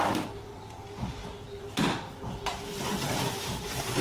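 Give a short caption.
Trowel scraping and spreading render across a wall in irregular strokes, with sharp knocks of the tool between them.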